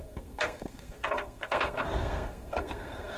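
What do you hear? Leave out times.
Click-type torque wrench ratcheting on the bolts of a steel sawmill frame: short runs of sharp ratchet clicks with pauses between, as the bolts are torqued down.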